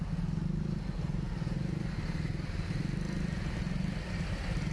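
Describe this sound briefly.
Motorcycle engine running steadily at low road speed: a constant low drone.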